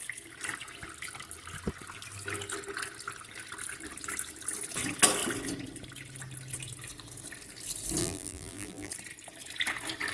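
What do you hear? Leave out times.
Kitchen tap running into a stainless steel sink while raw pig offal is handled and rinsed in a metal bowl, with a few knocks against the bowl.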